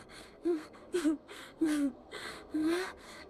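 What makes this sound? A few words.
woman gasping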